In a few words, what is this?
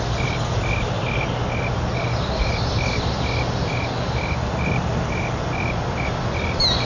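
cricket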